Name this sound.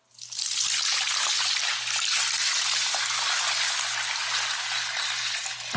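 pouring water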